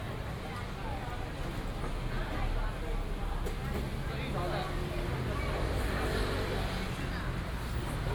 Jingu Ln., Sec., Changping Rd., Beitun Dist. - walking in the Street
Walking through the market
Taichung City, Taiwan, 22 March 2017